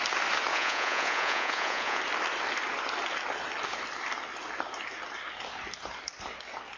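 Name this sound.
audience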